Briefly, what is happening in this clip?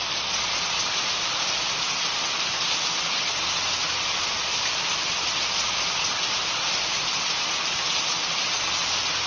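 Steady rain falling, an even hiss with scattered louder drops.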